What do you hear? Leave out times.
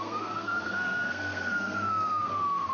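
Fire engine sirens wailing.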